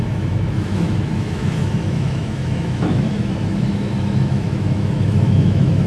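Electric sliding gate opener driving a heavy steel gate open along its track: a steady low mechanical rumble and hum, with a single click about three seconds in.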